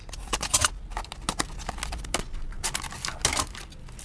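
Cardboard product packaging handled and opened on a table: scattered light taps, knocks and scrapes as the box and its inner tray are moved.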